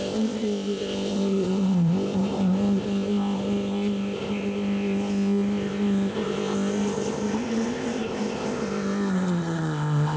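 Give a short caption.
Dodge Ram pickup's Cummins diesel at full throttle pulling a weight-transfer sled.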